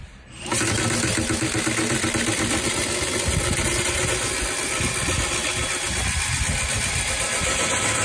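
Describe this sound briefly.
Power-driven rotary brush spinning inside a dryer vent duct: a loud machine whir with a fast, even flutter.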